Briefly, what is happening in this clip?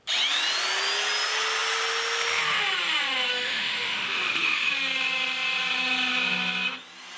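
Die grinder with a carbide rotary burr cutting 3/16-inch mild steel plate.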